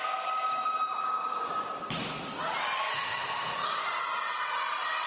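Volleyball hitting the ball or the hard gym floor: two sharp thuds about four seconds apart, over a steady high-pitched hum.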